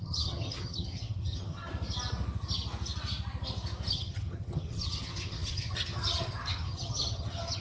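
Small birds chirping, short high chirps repeating every half second or so.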